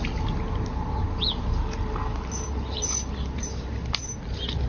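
Outdoor ambience: a few short, faint bird chirps over a low, steady rumble, with scattered light clicks.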